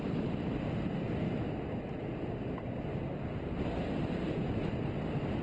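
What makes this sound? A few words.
wind noise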